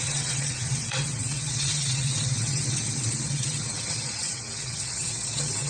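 Onion paratha sizzling quietly in ghee on a tawa, with a steel spoon pressing and rubbing over it; one short sharp scrape about a second in.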